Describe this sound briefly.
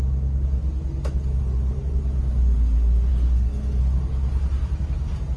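Autosan Sancity M12LF city bus's diesel engine and drivetrain heard from the driver's cab while under way: a heavy low rumble whose pitch rises and falls several times as the bus accelerates and eases off.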